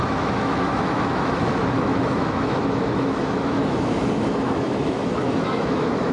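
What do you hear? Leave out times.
Original-series Milan Metro Line 1 train pulling out of an underground station and running past.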